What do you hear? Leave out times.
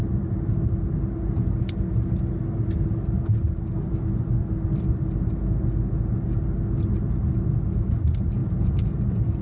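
Car interior road noise while driving: a steady low rumble of engine and tyres.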